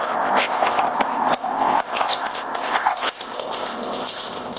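Rustling and scuffing on a body-worn camera as the wearer walks on a concrete floor, full of small clicks and knocks. A faint steady hum runs underneath from about half a second in.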